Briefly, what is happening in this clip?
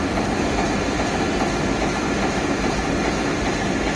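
Suburban electric commuter train approaching a station platform at low speed: a steady, even rumble with a faint hum.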